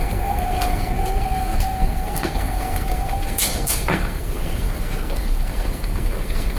Taipei Main Station, Taipei City - walking in the MRT stations